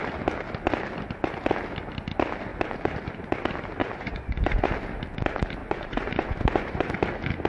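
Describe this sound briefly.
Ground-launched consumer fireworks cakes firing: a dense, continuous stream of pops and crackles, with an occasional heavier bang.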